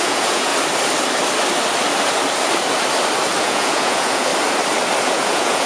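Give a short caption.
Mountain river white water and waterfall pouring over rocks: a loud, steady rush of water.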